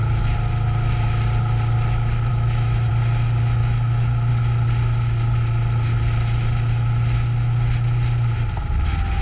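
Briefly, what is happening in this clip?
Kawasaki Ninja 650's parallel-twin engine running steadily as the motorcycle rides along.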